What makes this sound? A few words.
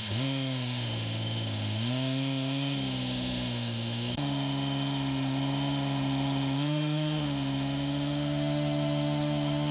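chainsaw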